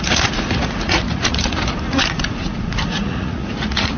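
Irregular small clicks and taps of food and eating utensils being handled during a first bite, over a low steady rumble.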